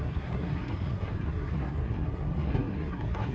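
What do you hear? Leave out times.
Double-stack intermodal freight train rolling slowly across a steel girder bridge: a steady low rumble of wheels on rail joints and deck.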